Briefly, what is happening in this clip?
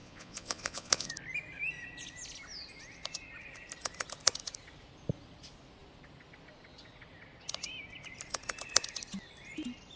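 Birds chirping in short, scattered calls over a faint steady background hiss, with many sharp clicks in between.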